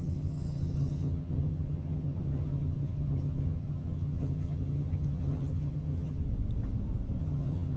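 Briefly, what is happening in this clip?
Steady low rumble of an executive-class passenger train coach running along the track, heard from inside the coach.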